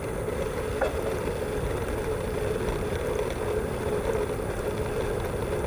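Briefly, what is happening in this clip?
Mountain bike rolling along a brick-paved path.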